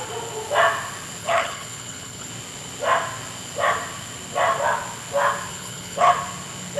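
A dog barking over and over in single barks, about nine of them at roughly one a second with a short pause after the first few, over a steady hum.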